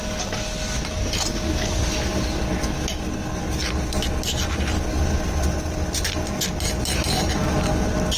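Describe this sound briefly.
Spoon and crockery clinking and scraping while salad is plated and green chutney is spooned and stirred in a clay bowl.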